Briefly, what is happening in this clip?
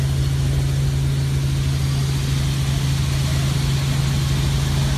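Light helicopter's engine and rotors in flight, heard from inside the cabin: a loud, steady drone with a strong low hum that holds unchanged throughout.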